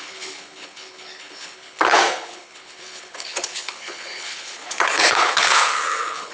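Steel hand tools, a tap wrench and a ratchet wrench, set down on a workbench: one sharp metallic clank about one and a half seconds in that rings briefly, then a cluster of several clanks and rattles around four and a half to five and a half seconds in.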